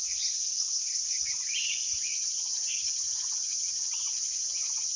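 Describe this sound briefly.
Forest ambience: a steady, high-pitched chorus of crickets.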